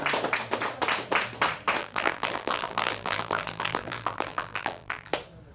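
A few people clapping in welcome, fast and dense, thinning out about four and a half seconds in with one last clap near the end.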